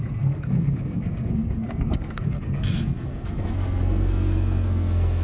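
Outboard motor of a small open fishing boat running, a low rumble that settles into a louder, steady drone about three and a half seconds in as the boat gets under way. A few sharp knocks and a brief hiss come between one and a half and two and a half seconds in.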